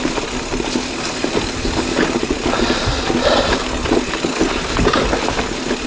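Decathlon Stilus electric mountain bike riding a rough trail: a steady motor hum under frequent rattles and knocks from the bike going over bumps.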